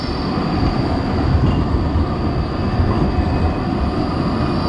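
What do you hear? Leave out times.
NGT DXDD low-floor articulated tram driving past close by.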